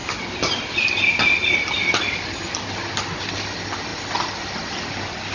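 Horse stable ambience: scattered light knocks and clicks over a steady low hum, with a thin high tone for a second or so near the start.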